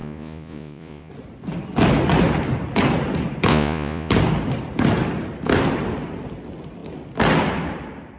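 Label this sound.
drill stomps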